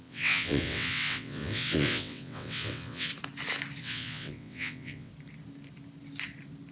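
Hands handling a cloth tape measure and a small plastic-cap tape reel: rustling and light scraping, with one sharp knock about two seconds in and a few light clicks later, over a steady low hum.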